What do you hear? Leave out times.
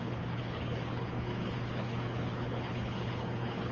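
Steady low electrical or fan-like hum with an even background hiss, unchanging throughout, with no distinct events.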